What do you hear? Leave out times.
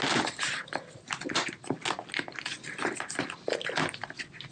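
Close-miked eating of boiled crawfish: shells cracking and crunching.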